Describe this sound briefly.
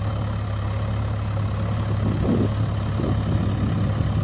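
Engine idling sound of a backhoe loader, steady throughout, with three louder, rougher stretches that start and stop abruptly.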